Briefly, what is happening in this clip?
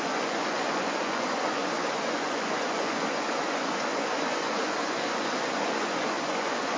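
Mountain stream rushing over rocks in a small rapid: a steady, even rush of white water with no change in level.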